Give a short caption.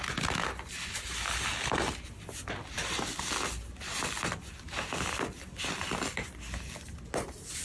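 Crumbly white pressed-powder blocks being crushed and crumbled: a continuous run of dry, crisp crunches and crackles.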